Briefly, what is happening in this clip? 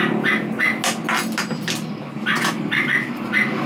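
Kitchen knife cutting vegetables on a plastic cutting board.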